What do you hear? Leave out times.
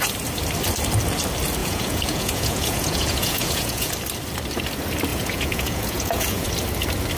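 Steady rush of running water, with a few sharp light clicks scattered through it.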